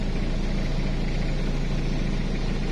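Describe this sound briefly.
An engine running steadily at a constant speed, with an unchanging low hum.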